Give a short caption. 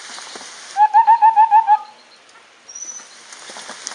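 White-browed scimitar babbler calling.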